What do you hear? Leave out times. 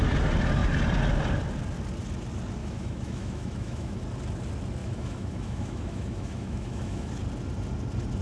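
Two diesel-electric freight locomotives running steadily under power, a low engine rumble heard from a vehicle pacing alongside, with road and wind noise.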